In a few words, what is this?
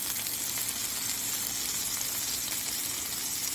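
frying pan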